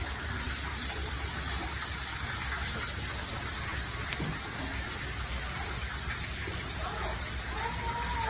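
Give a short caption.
Steady rushing of running water from a small stream channel running through the room, with a few faint clicks over it.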